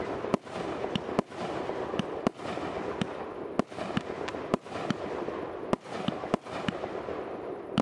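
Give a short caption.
TKB880 "Gargara" consumer firework cake (1-inch and 0.8-inch calibre, 293 shots) firing.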